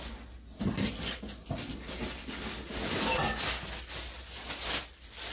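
Cardboard box and plastic-wrapped parts being handled while a hammock stand is unpacked: irregular rustling and crinkling with a few light knocks, the loudest crinkle a little past halfway.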